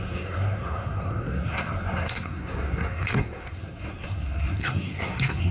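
A person chewing a mouthful of sushi with the mouth closed, with a few sharp clicks, the loudest cluster near the end.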